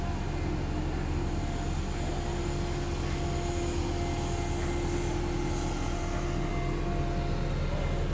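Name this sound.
engine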